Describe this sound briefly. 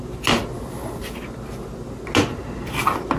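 Sharp clicks and light taps of small hard objects being handled on a workbench.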